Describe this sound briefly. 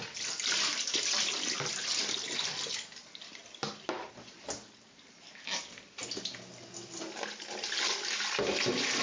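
Dirty wash water poured out of a plastic washing-up bowl into a stainless-steel kitchen sink, splashing. After a quieter stretch with a few knocks of the bowl, water splashes in the bowl again as the washing goes on.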